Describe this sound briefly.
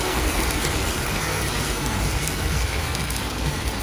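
Steady simmering noise from a pan of chicken adobo on a gas stove while coconut milk is poured into it, an even hiss with a low rumble underneath.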